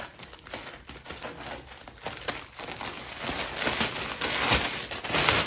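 Plastic parcel packaging crinkling and rustling as a courier bag is handled and opened and a garment in a clear plastic bag is pulled out. It is soft at first and grows louder from about halfway, with the loudest crinkling near the end.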